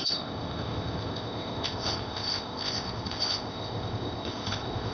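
Handling noise from a small brass butane torch head: a few sharp metallic clicks about a second's fraction in, then scattered light clicks and rubbing as it is turned over in the hands.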